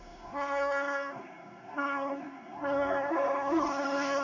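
Freight diesel locomotive's air horn sounding a chord of steady tones: two blasts of about a second each, then a long held blast from about two and a half seconds in, warning of its approach to a grade crossing.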